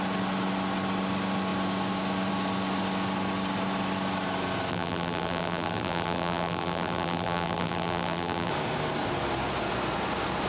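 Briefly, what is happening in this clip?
Light aircraft's piston engine and propeller droning steadily over a constant rush of airflow.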